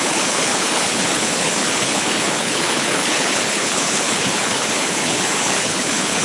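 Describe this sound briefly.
Steady wind ambience: an even rushing hiss with no gusts or breaks.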